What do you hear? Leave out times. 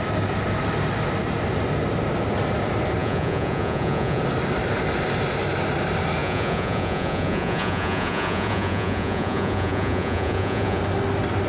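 Airbus A330-300's Rolls-Royce Trent 700 turbofan engines running at taxi power as the airliner taxis: a steady engine noise with a low rumble and a faint steady whine.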